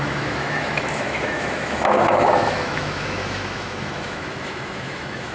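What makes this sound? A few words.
wooden plank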